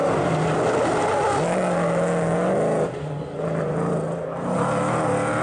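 Rally-raid car's engine revving hard as it passes close by, its pitch rising and falling with throttle and gear changes. About three seconds in it gets quieter, then climbs again in pitch near the end.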